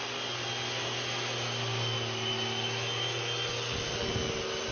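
An electric motor running steadily, with a low hum under a high whine. The low hum breaks up for about a second near the end.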